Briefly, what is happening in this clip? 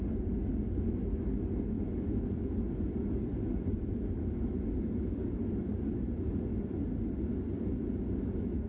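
Steady low roar heard inside the cabin of a Boeing 737 airliner during its landing rollout: engine and runway noise as the jet decelerates on the ground with spoilers raised.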